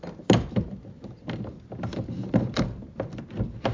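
Irregular knocks and clicks of a kayak seat's frame and cam lock being worked down into the seat rail, the sharpest knock about half a second in.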